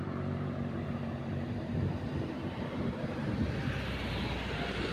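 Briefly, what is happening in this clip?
A motor vehicle engine idling close by.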